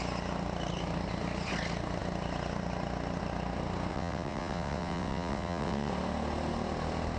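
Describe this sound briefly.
A go-kart engine running hard, heard from on board the kart, its note dipping and climbing as it goes through the corners.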